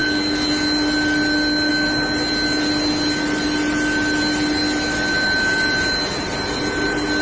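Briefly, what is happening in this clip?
A steel pipe induction hardening line running: a steady machine drone with several steady whining tones held throughout.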